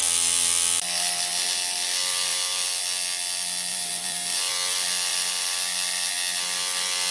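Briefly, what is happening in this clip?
Coil tattoo machine buzzing steadily while needling a tattoo into skin, with a few brief breaks in the buzz.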